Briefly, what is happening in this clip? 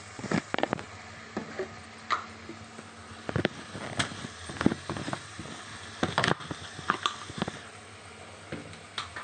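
Onion and tomato masala sizzling in a kadhai, with a wooden spatula stirring and scraping against the pan, giving irregular clicks and knocks over the steady sizzle.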